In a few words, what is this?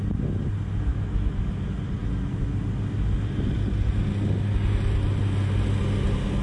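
lawn mower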